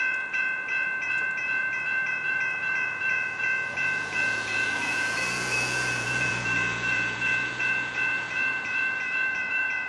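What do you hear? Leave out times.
Railroad grade-crossing warning bell dinging in a steady, even rhythm, the signal that a train is approaching.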